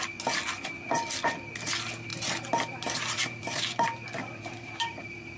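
Wooden pestle pounding and a spoon knocking in a mortar as green papaya salad (som tam) ingredients are pounded and turned. The knocks are irregular, about one or two a second, some with a short ring, and they stop about five seconds in.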